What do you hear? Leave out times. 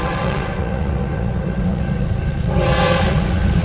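Horn of an approaching BNSF freight train led by a GE ES44C4 diesel locomotive, blowing long chord blasts for a grade crossing. Under the horn is the low rumble of the diesels, getting louder as they near.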